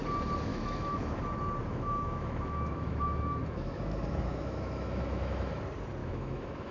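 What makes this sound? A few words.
truck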